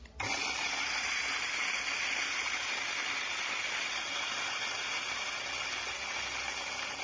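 Electric coffee grinder switching on about half a second in and grinding a dose of coffee beans at a coarse setting for manual brewing. It runs as a steady loud grinding noise with a constant high whine.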